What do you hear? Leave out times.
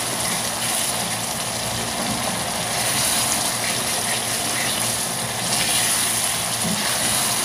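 Onion-tomato masala with spices sizzling steadily in oil in a frying pan while it is fried down (bhuna).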